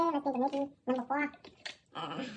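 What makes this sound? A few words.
voice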